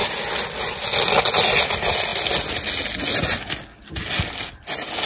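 Tissue paper rustling and crinkling as it is unfolded and pulled back by hand, with a couple of brief pauses.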